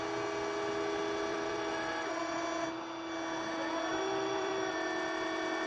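Flatbed tow truck's winch running under load, dragging a minivan through snow. It is a steady mechanical whine whose pitch wavers slightly, dipping briefly about two and a half seconds in.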